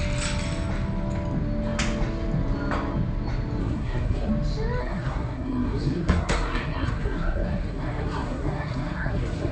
Taipei city, Taiwan - In the restaurant
Shilin District, Taipei City, Taiwan, November 2012